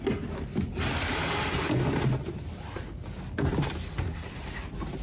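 Cardboard shoebox being opened by hand: the lid rubs as it is slid up off the box, loudest about two seconds in, with a few light knocks of cardboard here and there.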